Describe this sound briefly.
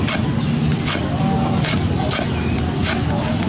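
Steel cleaver chopping green onions on a thick wooden chopping board.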